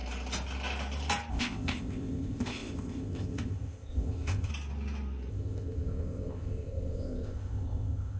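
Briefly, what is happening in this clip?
Large crawler bulldozer's diesel engine running hard under load as the blade pushes a huge boulder.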